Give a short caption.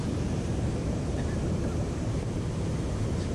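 Steady rush of water from the waterfall and the rocky stream below it, a loud, even noise.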